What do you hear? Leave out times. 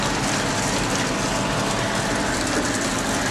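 A 15-ton-per-day flake ice machine running.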